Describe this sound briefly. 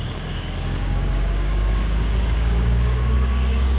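Car engine and road noise heard from inside the cabin while driving, a steady low rumble.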